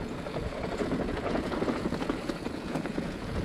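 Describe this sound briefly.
Mountain bike riding down rough singletrack: a continuous rattle and clatter of tyres, chain and frame over rocks and dirt, with wind buffeting the camera microphone.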